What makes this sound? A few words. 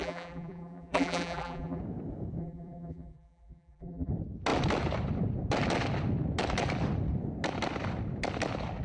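gunshot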